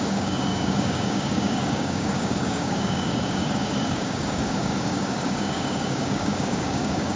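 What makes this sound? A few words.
background noise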